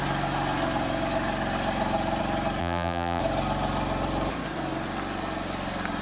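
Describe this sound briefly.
BMW M3's twin-turbo straight-six engine running at idle and low revs as the car is driven slowly, with a steady even note.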